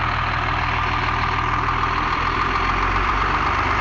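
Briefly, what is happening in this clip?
Fire engine's diesel engine running steadily close by while it pumps water to a hose line, with a steady high whine over the engine note.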